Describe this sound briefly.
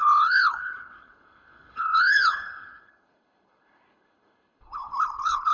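Clear, pitched whistling chirps.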